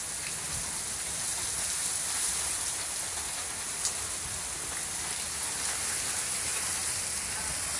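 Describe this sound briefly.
Heavy rain pouring down in a severe thunderstorm, a steady hiss.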